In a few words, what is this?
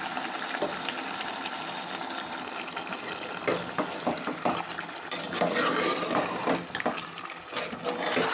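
pouring and stirring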